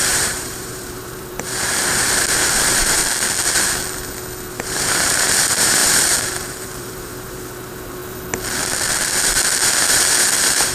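Kayfun rebuildable atomizer's Kanthal microcoil fired on a mod through a freshly juiced organic cotton wick: the e-liquid sizzles on the hot coil, giving off vapour. It comes in four separate bursts of a second or two each, one per firing.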